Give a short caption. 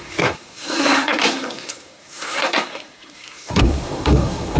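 A run of knocks, clicks and swishing handling noises as gear and lines are moved about aboard a moored sailboat.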